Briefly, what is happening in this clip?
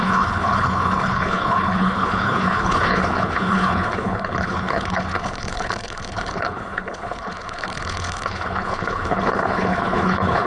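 Steady rush of airflow over a hang glider in flight, with a low steady hum and irregular light ticks and rattles through it.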